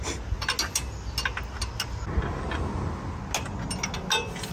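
Irregular sharp metallic clicks and clinks of a hand wrench being worked a little at a time on a hard-to-reach thermostat bolt, with a few louder ones about a second in and again near the end.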